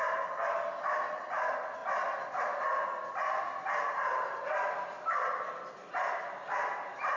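A dog barking over and over, about two barks a second, with a short break partway through.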